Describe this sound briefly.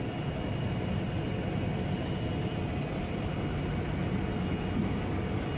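A bus and road traffic running and passing by, a steady engine and road noise with a faint whine.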